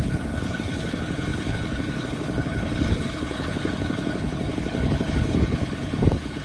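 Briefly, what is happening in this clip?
Single-cylinder diesel engines of two-wheel walking tractors running steadily, with a fast low rhythm, as they haul trailers through deep mud.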